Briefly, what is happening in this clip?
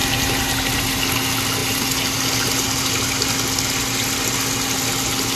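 Koi pond water circulation running.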